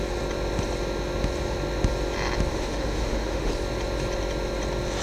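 Steady electrical hum of the recording setup, a few fixed tones over low hiss, with a few faint ticks.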